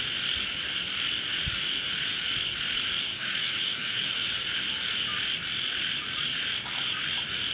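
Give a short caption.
Frogs croaking in a dense, continuous chorus over a steady high-pitched buzz.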